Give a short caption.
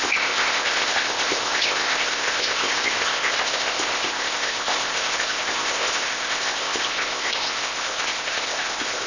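Steady rain.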